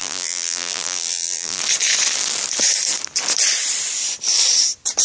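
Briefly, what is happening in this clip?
Handling noise: plush toy fur and fabric rustling and scraping against the phone as it is moved about by hand. It comes as an uneven string of short scratchy bursts and clicks.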